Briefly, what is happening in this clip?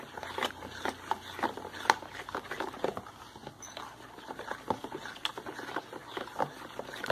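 A plastic spatula stirring a liquid soap mixture in a bowl.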